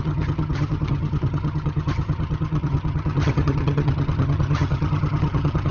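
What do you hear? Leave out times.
The small engine of a motorized outrigger boat (bangka) running steadily with a fast, even beat.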